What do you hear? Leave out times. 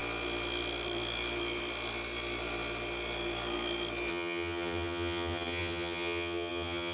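An 8-inch bench grinder running steadily with its motor hum, while a strip of spring steel held in locking pliers is ground against the wheel in repeated passes.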